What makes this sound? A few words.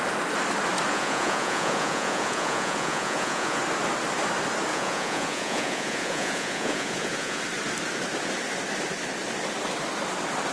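hailstorm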